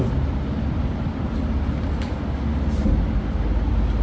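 Steady background noise with a low hum and faint, indistinct voices, and a light click about two seconds in.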